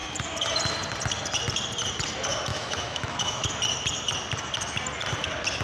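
Basketballs pounded hard and fast on a hardwood gym floor, several quick uneven bounces a second, with short high sneaker squeaks from the footwork.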